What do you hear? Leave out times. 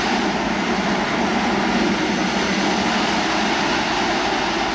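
Newag 6Dg diesel shunting locomotive running light past.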